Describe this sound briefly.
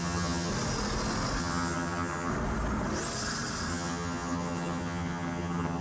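Pagani Huayra's twin-turbo V12 running at a steady cruise, heard from inside the cabin, with tyre noise on a wet road.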